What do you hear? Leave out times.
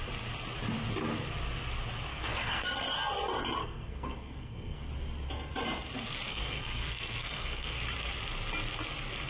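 Chicken and spice masala sizzling as they fry in a metal pot, with a metal spoon stirring and now and then knocking against the pot.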